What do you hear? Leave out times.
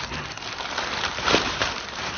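Grey plastic mailer bag crinkling as it is pulled open by hand.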